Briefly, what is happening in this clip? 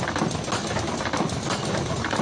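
XIESHUN XS-1450 folder gluer running, its belts, rollers and folding sections carrying corrugated board blanks through with a dense, steady mechanical clatter.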